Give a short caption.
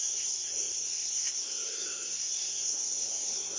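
Steady chirring of crickets and other night insects.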